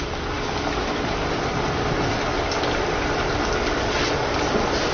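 Blended green tomato salsa pouring into a hot pan of oil and sautéed onion, sizzling and bubbling steadily.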